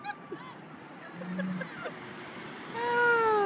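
Animal calls: a few short calls, then one loud, drawn-out call that falls in pitch about two and a half seconds in.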